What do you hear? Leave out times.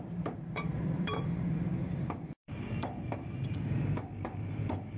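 Meat cleaver chopping chicken on a wooden log chopping block.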